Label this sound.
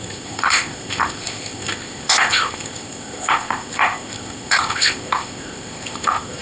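spoon stirring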